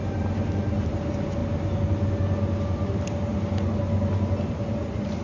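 Shopping cart wheels rolling over a tiled supermarket floor: a steady low rumble.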